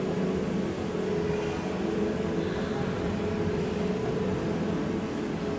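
Steady low rumble with a faint hum running through it: the background noise of a large aquarium viewing hall.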